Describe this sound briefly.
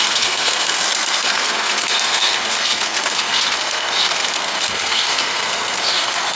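Steady rain falling on leaves and trees, an even hiss with faint ticks of individual drops. Small birds call over it.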